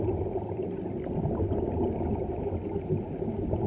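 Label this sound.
underwater bubbles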